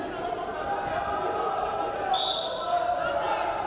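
A referee's whistle blown once, briefly, about two seconds in, restarting the wrestling bout, over the voices of coaches and crowd in a large hall. A low thump comes near the end as the wrestlers lock up.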